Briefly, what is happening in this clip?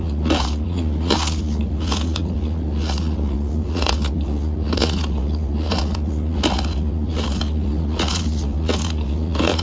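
Close-miked chewing of edible charcoal.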